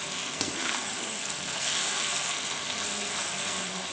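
Onions, green chillies and tomato sizzling in hot oil in a metal pan while being stirred with a metal slotted spoon, a steady hiss, with one sharp tap of the spoon near the end.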